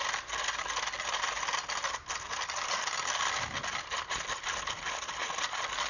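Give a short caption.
Hand-cranked rotary egg beater whipping coffee, sugar and hot water into dalgona foam in a steel bowl: a fast continuous rattle and scrape of the metal beaters and gears against the bowl.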